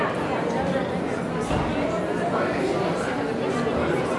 Teatro Manzoni - prima dello spettacolo
crowded indoor teathre
Milan, Italy